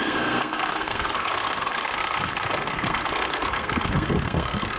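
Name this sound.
cordless drill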